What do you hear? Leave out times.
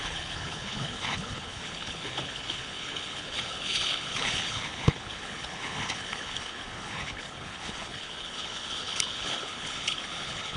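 Wind buffeting the microphone over waves washing against jetty rocks.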